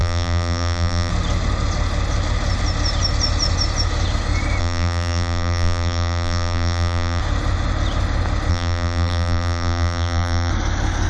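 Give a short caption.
Vintage diesel railcar's engine idling steadily while it stands in the station, a constant low rumble. Birds chirp briefly over it.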